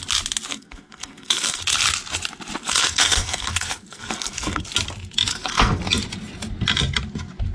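A hobby knife cutting the yellow wrapping of a lithium battery's inner cell pack while the wrap is torn and peeled back, in irregular ripping and scraping bursts with sharp clicks. It stops about a second before the end.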